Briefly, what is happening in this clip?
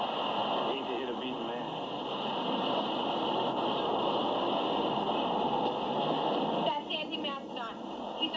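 Crowd noise.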